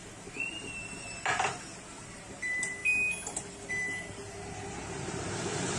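Steady hiss from a gas stovetop, with a kadai of oil heating on one burner and pasta boiling in a pot on another, growing louder over the last few seconds. A single sharp click comes about 1.2 s in, and a few faint short high beeps sound near the middle.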